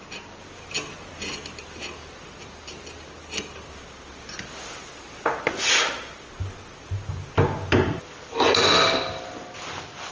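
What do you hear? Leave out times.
Spanner and bolts working on a Porsche 911 front brake disc and wheel hub: irregular metal clinks, clicks and clanks as the bolts are turned and the parts handled.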